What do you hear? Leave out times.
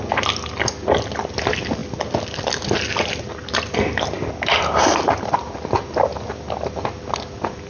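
A person chewing and biting mouthfuls of oily mutton fat curry and chow mein eaten by hand, a dense run of short mouth clicks throughout.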